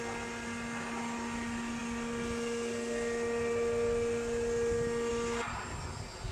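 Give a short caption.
STYLECNC 4×8 CNC router with automatic tool changer running.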